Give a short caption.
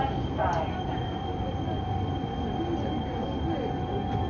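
Hankyu 7000 series electric train running, heard from inside the car above its circuit breaker.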